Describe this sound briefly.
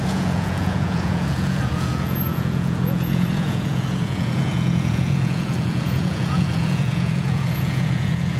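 A motor vehicle's engine running steadily close by, its low hum shifting in pitch a few times, over street traffic noise, with people talking.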